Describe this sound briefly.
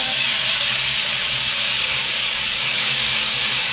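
Honey-marinated beef skewers sizzling steadily in a hot frying pan.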